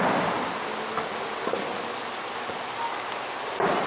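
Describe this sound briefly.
Distant fireworks shells bursting.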